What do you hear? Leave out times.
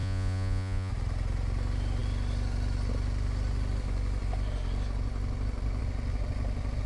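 2016 BMW R1200GS Adventure's boxer-twin engine running steadily at low road speed, picked up by a helmet chin-bar microphone.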